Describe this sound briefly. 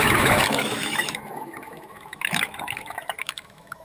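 Scuba diver breathing through a regulator underwater: a slow cycle of hissing inhales and loud rushes of exhaled bubbles, repeated several times.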